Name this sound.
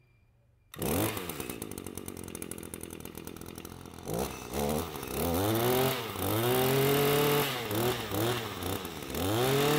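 brush cutter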